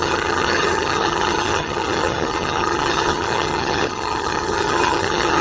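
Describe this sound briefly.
Truck-mounted borewell drilling rig running steadily, its engine and air compressor blowing water and slurry up out of the borehole.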